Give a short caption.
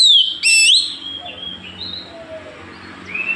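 Oriental magpie-robin (kacer) singing loud, varied phrases of sharp downward-sweeping whistles and chirps in rapid bursts.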